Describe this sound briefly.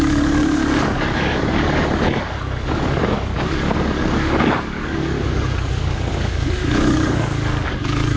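Adly Hurricane 500S quad engine running under load as it is ridden off-road, its note rising and falling with the throttle and briefly dropping off a few times as gears are shifted, with wind and dirt noise over it.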